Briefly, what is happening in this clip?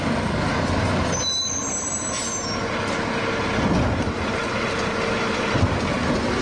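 Diesel engine of a 2018 Peterbilt 320 side-loading recycling truck running as it creeps up to the curbside carts.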